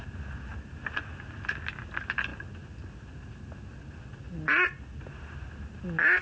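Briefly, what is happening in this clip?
Duck call blown by a hunter to call in a duck: a few soft, quick quacks.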